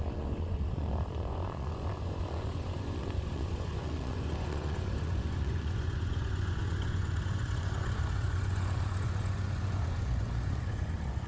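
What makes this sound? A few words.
airplane engine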